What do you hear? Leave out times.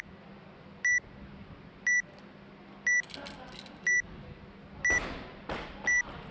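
Workout countdown timer.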